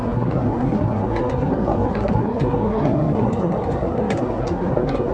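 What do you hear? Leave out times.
Logs burning in a fireplace: a steady, dense rushing noise of the flames with many scattered sharp crackles and pops from the wood.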